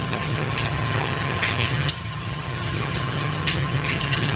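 Several light clicks and taps from hands working at a Vespa scooter's gear selector box, over a steady background hiss and low hum.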